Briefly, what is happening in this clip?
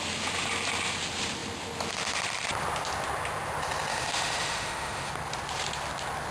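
Airsoft electric guns (AEGs) firing full-auto bursts of rapid shots.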